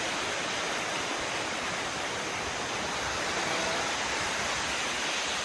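Steady, unbroken rush and roar of Iguazú Falls: fast rapids pouring over rocks at the brink of the falls.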